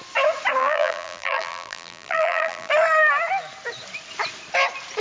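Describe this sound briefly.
Beagles baying.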